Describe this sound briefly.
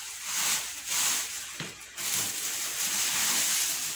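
Plastic packing sheet and bubble wrap rustling and crinkling in swells as they are pulled off a flat-screen TV.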